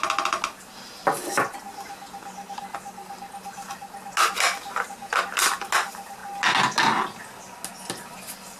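A clear acrylic stamp block tapped quickly a dozen or so times on a plastic ink pad, inking the stamp. Then a few knocks and, midway, a series of sharp plastic clicks as the ink pad case and acrylic block are handled and set down on the cutting mat.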